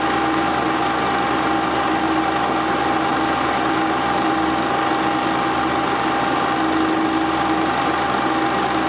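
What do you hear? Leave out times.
Standard 8 cine projector running: a steady mechanical whirr with a constant motor hum.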